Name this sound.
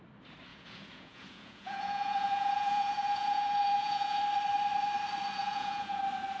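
steam whistle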